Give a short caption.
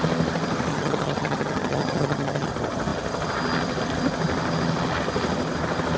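Light helicopter coming down to land, its engine and rotor running: a steady low drone with a steady high whine above it.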